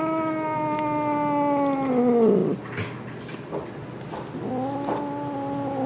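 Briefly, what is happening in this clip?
A cat yowling at being handled.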